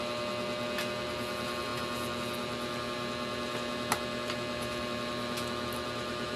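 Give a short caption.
Steady electrical mains hum, with a few light clicks.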